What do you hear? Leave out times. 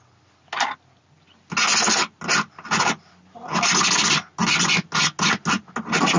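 Hand filing on a small metal part of an adjustable rifle peep sight: a run of short, uneven file strokes.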